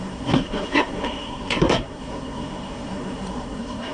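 Kitchen knife cutting through an onion and knocking on a thin plastic cutting board: a few sharp knocks in the first two seconds, the loudest a quick double knock, then only a steady low hum.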